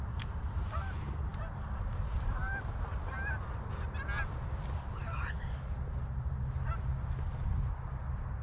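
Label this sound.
goose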